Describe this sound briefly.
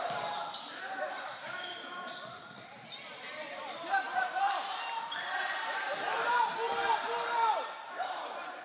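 Basketball game in a gymnasium: many voices shouting and cheering over one another, with a basketball bouncing and thudding on the court, all echoing in the large hall.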